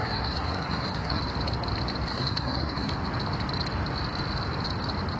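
Steady night-time outdoor city ambience: a low rumble of distant traffic under a continuous high, pulsing chirring of insects.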